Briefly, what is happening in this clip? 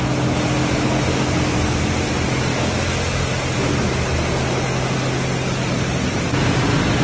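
LeisuWash touchless automatic car wash machine running.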